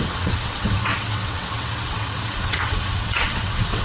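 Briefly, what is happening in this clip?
Aloo samosas deep-frying in oil over a medium flame: a steady sizzle with scattered sharp pops and crackles from the oil.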